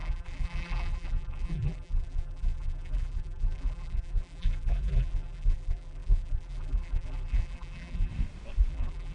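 Low, irregular thuds and rumble on the camera's microphone, from wind and handling, while a fish is unhooked and held up. A faint voice is heard briefly about a second in.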